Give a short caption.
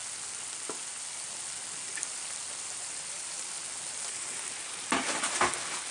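Fish fillets with onions and olives sizzling steadily in a stainless steel frying pan, with a slotted metal spatula scraping and stirring against the pan in short spells several times.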